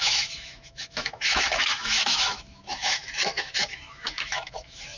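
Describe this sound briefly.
Bone folder rubbing and scraping over glued cardstock in short, irregular back-and-forth strokes, pressing the paper into the folds of a book cover's spine so the glue spreads and no bubbles are left.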